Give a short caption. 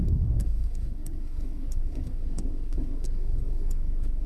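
Car on the move: a steady low road and engine rumble, with faint light clicks repeating through it.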